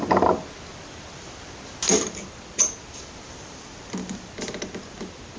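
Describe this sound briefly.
A few sharp metallic clicks and taps as drill bits are swapped in a drill press's keyed chuck with a chuck key.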